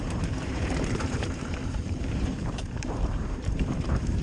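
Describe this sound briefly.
Wind buffeting the microphone of a camera on a mountain bike riding fast downhill, over the rumble of tyres on a rough trail, with occasional sharp clicks and rattles from the bike.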